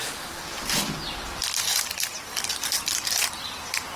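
Plastic packaging crinkling and crackling in short crisp rustles as solid fuel tablets are taken out of their packet.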